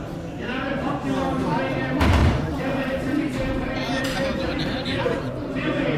Sheep Auction, Kirkby Stephen, Cumbria, UK - Sheep auction at Kirkby Stephen auction mart
This was a recording I made in Cumbria in early 2012 for the exhibition I was making for Rheged's 'Wonder of Wool' exhibition. It features the sounds of a live sheep auction. The loud punctuating sounds are what looked like a huge cow shin bone being used as a gaffle. As you can hear, the proceedings are amplified, and the speed of the auction is impressive. I couldn't follow what was happening at all! Recorded rather craftily with Naiant X-X microphones pinned on the outside of a rucksack which I just dumped on the floor in front of me. Not great quality but gives some sense of the rhythm and pace at one of these events.